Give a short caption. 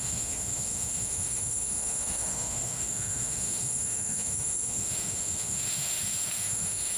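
Steady, high-pitched insect chorus, one part of it pulsing.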